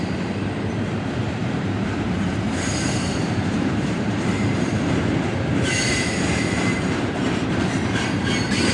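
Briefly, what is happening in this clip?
Double-stack intermodal freight cars rolling past: a steady rumble of steel wheels on rail.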